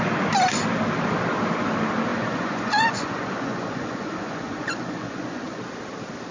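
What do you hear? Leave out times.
Male tortoise squeaking while mounting a female in mating.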